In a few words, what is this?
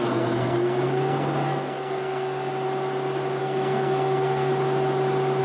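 piston engine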